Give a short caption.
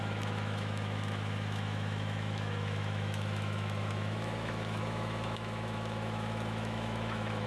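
Kubota compact tractor's diesel engine running steadily while its front loader pushes brush into a pile, with scattered faint cracks over the engine hum.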